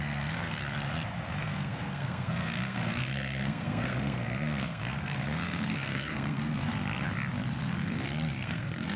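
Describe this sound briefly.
Several racing quad bikes' engines revving hard around a dirt track, the pitch rising and falling again and again as the riders work the throttle through corners, jumps and gear changes.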